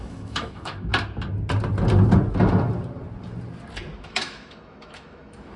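A wooden door being worked: clicks of the lever handle and of a key turning in its deadbolt lock, with a louder low knocking of the door about one and a half to two and a half seconds in and a sharp lock click about four seconds in.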